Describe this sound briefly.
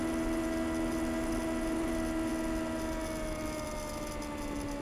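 2021 Kawasaki ZX-6R's 636 cc inline-four on its stock exhaust, running at a steady highway cruise with a high, even engine note.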